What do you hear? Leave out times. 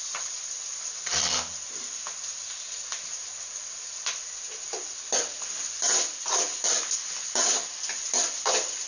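Chopped onions and green chillies sizzling steadily in hot oil in an aluminium kadai.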